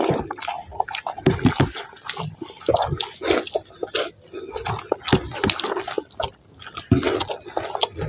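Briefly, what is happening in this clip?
Two people eating egg curry and rice with their hands: chewing, with soft wet squishes of rice and curry, heard as irregular short clicks and smacks.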